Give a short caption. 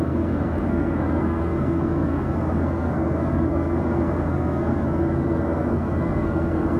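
Steady airliner cabin noise in flight: the constant drone of the jet engines and airflow past the fuselage, with a faint steady high whine.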